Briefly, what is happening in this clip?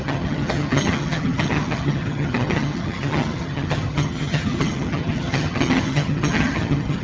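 Passenger coaches of an express train rolling past close by.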